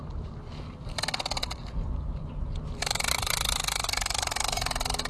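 Budget spinning reel being cranked, giving a fast, rattling whir of clicks: a short spell about half a second in, then a longer spell from about two and a half seconds in.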